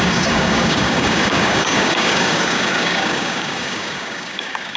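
Passenger train rolling away along the tracks, its rumble fading steadily, with a few sharp clicks partway through and again near the end.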